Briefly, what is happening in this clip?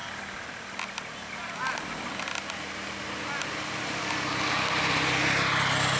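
Engine and road noise from a moving vehicle.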